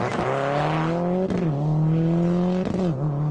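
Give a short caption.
Rally car's engine accelerating hard through the gears. The pitch climbs steadily in each gear and dips at each upshift, with about four shifts in quick succession.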